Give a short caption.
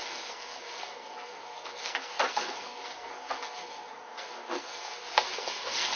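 Rustling with scattered light knocks and clicks in a small room, over a faint steady hum.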